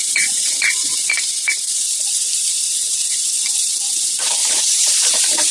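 Marinated chicken pieces sizzling in hot oil in a steel kadai over a low gas flame, a steady hiss. A few sharp clicks of the steel spoon against the pan come in the first two seconds as the chicken goes in.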